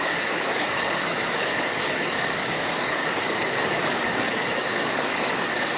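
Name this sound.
cricket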